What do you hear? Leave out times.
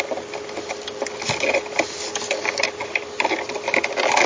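Wire strippers clicking and snapping as the insulation is stripped off electrical cable wires, with the rustle and flick of the stiff copper wire being handled; irregular clicks throughout.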